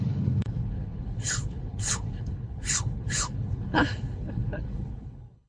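Steady low road rumble inside a moving car's cabin, with four short breathy sounds in the middle and a brief vocal sound about four seconds in. The rumble fades out shortly before the end.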